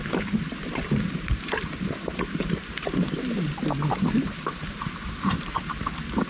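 A donkey chewing and biting into watermelon: irregular crunching and clicking, several small crunches each second.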